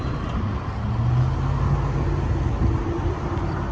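Long freight train rolling past: a steady low rumble of wheels on rail, with a low hum that comes up about a second in and fades near the end.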